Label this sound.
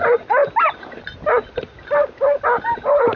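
dog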